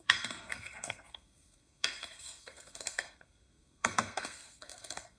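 Light clicks, taps and scrapes of a measuring spoon against a spice bottle and a small glass jar as onion powder is measured out, in three short bursts with brief pauses between them.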